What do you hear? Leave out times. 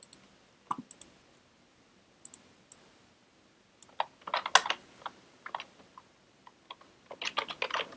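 Computer keyboard typing, faint.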